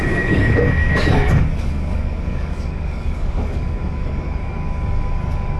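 Rapid door-closing warning beeps on an Elizabeth line train, ending with the sliding doors shutting in a loud clunk about a second in. Then the carriage's steady low hum, with a faint steady whine joining about three and a half seconds in.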